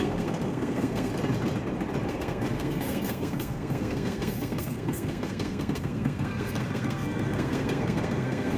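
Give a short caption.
Train running on rails, its wheels clattering.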